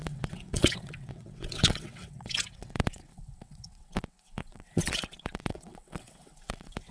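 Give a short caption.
Wet fish being handled in a plastic bag of water: squelching, sloshing and sharp crinkling clicks of plastic as fish are lifted out.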